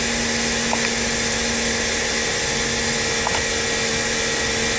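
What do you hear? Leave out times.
Steady electric hum with a higher whine over a faint hiss, unchanging throughout.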